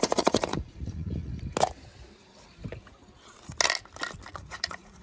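Hard plastic toy eggs being handled and opened: a quick rattling run of clicks, a single snap about one and a half seconds in, then a cluster of clicks and scrapes as the egg halves are pulled apart to free a small die-cast toy car.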